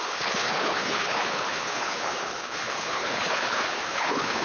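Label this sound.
ocean waves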